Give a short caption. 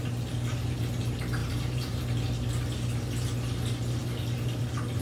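Hava mini portable countertop dishwasher starting its cycle and filling with water: a steady low hum from its running pump, with faint water noise.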